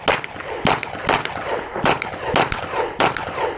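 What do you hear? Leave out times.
Semi-automatic pistol with a red-dot sight firing rapidly, dozens of shots mostly in quick pairs.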